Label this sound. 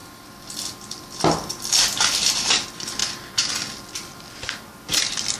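foil wrapper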